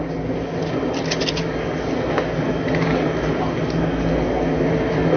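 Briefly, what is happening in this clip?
A spoon scooping thick muffin batter out of a plastic mixing bowl.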